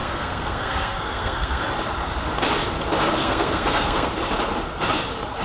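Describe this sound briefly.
E233-series electric train running at speed, heard from inside the leading car: a steady rumble of wheels on rail with scattered sharp clicks, as it crosses a steel truss bridge.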